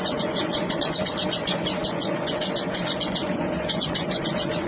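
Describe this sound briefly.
Eurasian tree sparrow chattering.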